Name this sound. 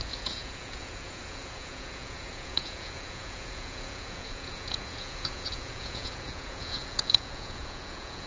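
background noise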